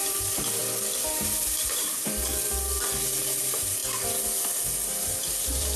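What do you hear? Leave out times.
Diced tomatoes sizzling in hot oil in a metal pot while being stirred, with a few sudden louder bumps along the way.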